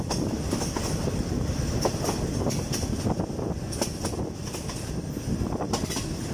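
Steel wheels of a State Railway of Thailand passenger train clacking over the joints of jointed rail, in groups of clicks about every second, over the steady rumble of the moving carriages.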